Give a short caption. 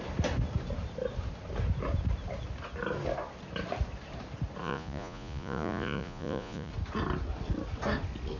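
Sows grunting repeatedly in their pens, short low grunts one after another.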